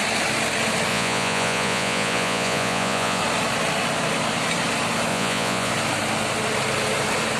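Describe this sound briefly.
Diesel engines of two Mahindra tractors running hard under load: one tractor is towing the other, which is pulling a heavily loaded trolley through deep mud.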